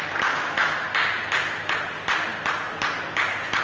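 Spectators clapping in unison in a steady beat, close to three claps a second.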